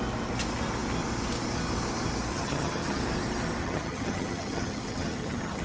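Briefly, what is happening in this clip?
A heavy engine running steadily.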